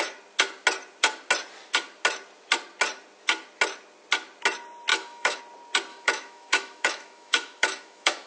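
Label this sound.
clock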